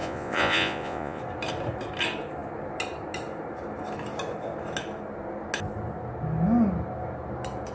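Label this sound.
pie server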